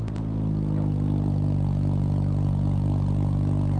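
Car engine running at the exhaust tailpipe just after being started, its revs climbing slightly over the first second and then holding at a steady idle. A brief click about a third of a second in.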